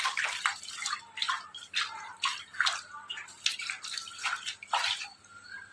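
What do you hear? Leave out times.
Water dripping and trickling into fish tanks, an irregular patter of small splashes.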